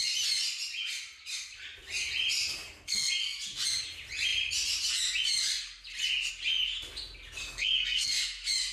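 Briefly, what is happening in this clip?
A flock of caged jumbo budgerigars chattering, with dense overlapping chirps and squawks.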